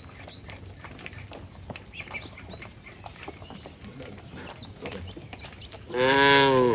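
A cow moos once near the end, a single call of about a second that rises and then falls in pitch, calling to the rest of the herd. Before it come scattered light clicks of hooves on a concrete lane.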